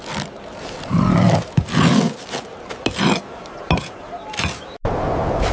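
Stones being worked and set: several sharp knocks and low scraping and rasping sounds. About four and a half seconds in, the sound cuts abruptly to a steady low rumble.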